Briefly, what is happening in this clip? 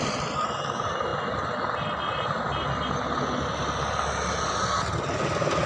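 Steady engine noise with a constant whine running through it, without change.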